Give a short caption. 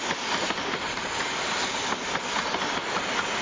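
Coaches of a passing train rolling by, wheels clicking over the rail joints.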